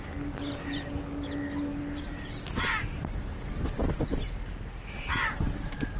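A crow cawing: three short, harsh caws a few seconds apart, with small bird chirps, a faint steady hum, and a sharp click with a few low knocks in the middle.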